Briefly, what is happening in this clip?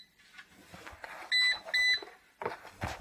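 Philips airfryer's timer-done alarm: three pairs of short high beeps.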